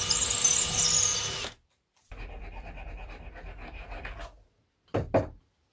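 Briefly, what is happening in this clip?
Rapid hand-sanding strokes on a workpiece.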